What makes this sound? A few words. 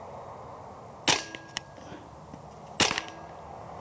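air rifle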